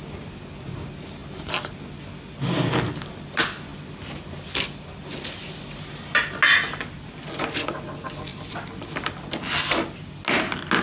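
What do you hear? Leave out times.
Handling noises at a soldering bench: scattered sharp metallic clicks and clunks as a wire is set in a metal helping-hands alligator clip and tools are handled.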